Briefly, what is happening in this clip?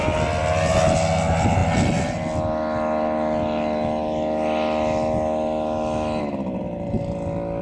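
Sherwood Kub light aircraft's propeller engine droning steadily in flight.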